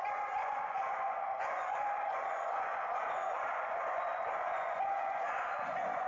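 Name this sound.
dog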